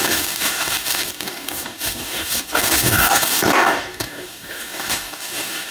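Plastic wrap and foam packing rustling and crinkling as wrapped wooden chair parts are pulled out of a cardboard box, with a louder, sharper noise about three seconds in.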